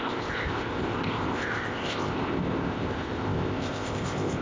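Chalk writing on a chalkboard: faint taps and scratching strokes, with a run of quick scratchy strokes near the end.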